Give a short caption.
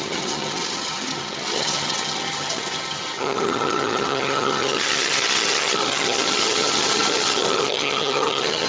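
Commercial Chinese kitchen noise.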